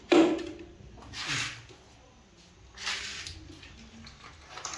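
Snakehead fish being pulled out of a grass-stuffed bag onto a tiled floor. There is one sharp knock, then two short bursts of rustling and scraping, with smaller ones near the end.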